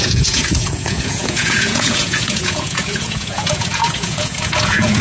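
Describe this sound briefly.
Irregular light pattering and ticking as a live catch of small fish, shrimp and frogs is shaken from a trap net into a metal pot, the animals flicking against the pot and the net.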